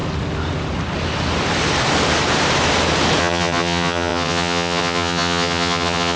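Steady rushing of surf and wind, swelling about one and a half seconds in and then holding.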